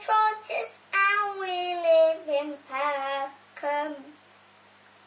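A young girl singing unaccompanied: a few short notes, then a long phrase falling in pitch, stopping about four seconds in.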